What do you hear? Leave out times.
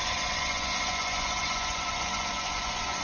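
Pneumatic air agitator's air motor running, a steady whine with a hiss of exhaust air.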